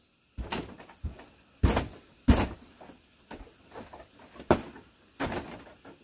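Irregular hard knocks and clatters, about five over several seconds, the loudest about two seconds in.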